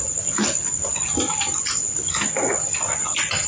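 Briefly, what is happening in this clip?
Close-up eating sounds: irregular clicks of forks and skewers against a plastic tub, with chewing and mouth sounds from people eating fried fish balls and kikiam. A steady high-pitched whine runs underneath.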